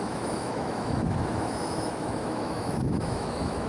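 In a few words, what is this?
ambient noise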